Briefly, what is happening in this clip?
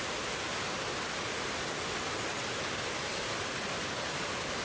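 Rocky mountain stream rushing over boulders and a small waterfall.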